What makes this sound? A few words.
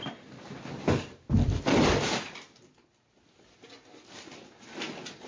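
thump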